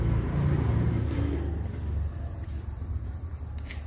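A motor vehicle engine running with a low steady drone that grows a little quieter about two seconds in.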